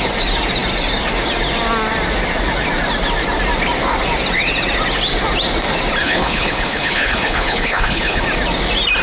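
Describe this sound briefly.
Insects trilling in rapid, even pulses, with a few short bird chirps scattered through, over a steady background hiss.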